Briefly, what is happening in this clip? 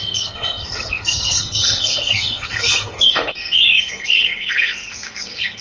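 Songbirds of several kinds chirping and singing at once, a dense chorus of quick, high, repeated notes and short trills overlapping throughout.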